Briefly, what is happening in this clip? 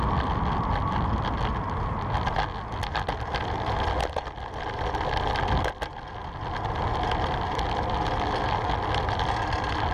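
Fixed-gear bicycle riding over concrete: steady wind rush on the microphone and tyre rumble, broken by frequent sharp knocks and rattles as the bike takes bumps and transitions.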